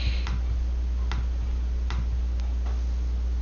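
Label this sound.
computer mouse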